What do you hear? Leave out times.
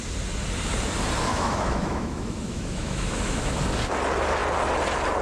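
Pickup truck with a camper body driving on a snow-covered road: wind rushing over the microphone with a low rumble of tyres and engine. The rushing shifts in tone a few times.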